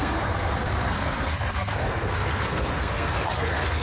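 A small stream running steadily over a gravel bed, an even rushing hiss with a low rumble beneath it.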